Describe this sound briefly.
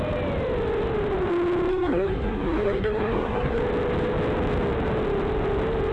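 Micro quadcopter's DYS 1104 7000kv brushless motors and four-blade props whining in flight.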